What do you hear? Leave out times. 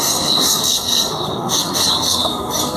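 Birds chirping and calling.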